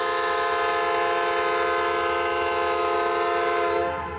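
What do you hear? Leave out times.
Diesel locomotive air horn on Norfolk Southern SD40-2 No. 3322 blowing the grade-crossing signal: two long blasts, one short.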